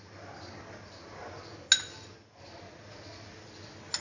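A steel spoon clinks once against a dish about two seconds in, with faint room noise around it.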